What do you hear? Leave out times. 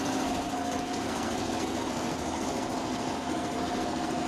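Engine of a wooden motor boat running steadily under way, a loud continuous drone.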